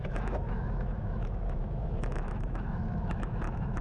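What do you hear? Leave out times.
Wind rumbling over an action camera's microphone on a moving bicycle, with road noise.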